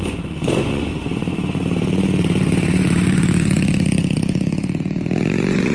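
2010 Harley-Davidson Road King's 96-cubic-inch air-cooled V-twin running at idle, with a short knock about half a second in. It swells louder in the middle and rises in pitch near the end as it is revved.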